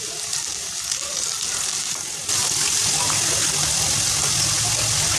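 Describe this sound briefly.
Cauliflower and cabbage balls deep-frying in hot oil.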